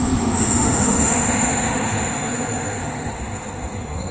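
Model jet turbine engine (K210) of an RC Rebel Pro jet running as the plane rolls past along the runway: a high, steady whine that sinks slightly in pitch, under a rush of engine noise that is loudest about a second in and then fades as the jet moves away.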